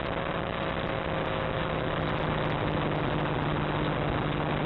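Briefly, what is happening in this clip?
Challenger II ultralight aircraft's engine and propeller running steadily in flight, heard loud from the open cockpit.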